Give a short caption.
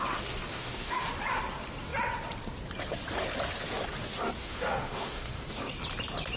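Several German Shepherds playing, with short whines and barks among the noise of their running.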